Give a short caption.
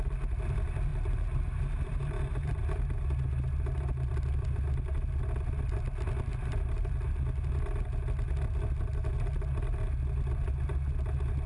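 Off-road vehicle running steadily along a rough dirt road, with a loud, heavy low rumble and no breaks.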